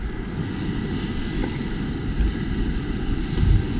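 Wind rumbling on the microphone over the wash of breaking surf.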